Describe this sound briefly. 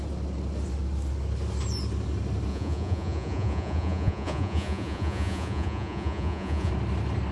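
The Caterpillar C13 inline-six diesel engine of a NABI 40-foot suburban transit bus, heard from the rear seat close to the engine, running loud and steady.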